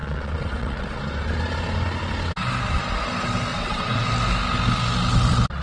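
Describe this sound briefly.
Small light aircraft's piston engine idling on the ground with the propeller turning, heard up close as a steady low drone.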